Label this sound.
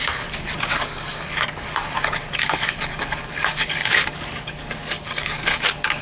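pistol parts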